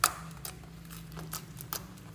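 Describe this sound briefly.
Foamy slime being squeezed and pressed by hand, giving off a string of sharp wet pops and clicks as trapped air bursts.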